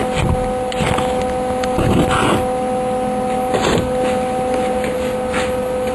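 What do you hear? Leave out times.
Clunks and clatter of metal parts and tools being handled on a workbench over a steady electrical hum.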